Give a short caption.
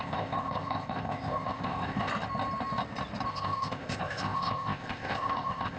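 Diesel earthmoving machinery running steadily, with a few sharp metallic clanks.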